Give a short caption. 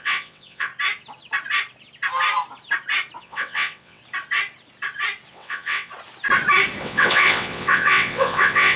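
Domestic poultry clucking and calling.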